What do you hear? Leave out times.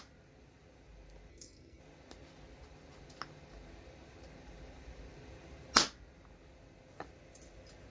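Antler punch struck against a flint preform in indirect-percussion knapping: three sharp cracks.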